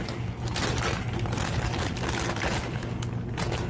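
Irregular crinkling and rustling from a plastic bag of shredded lettuce salad mix being handled as the leaves are tipped into a bowl.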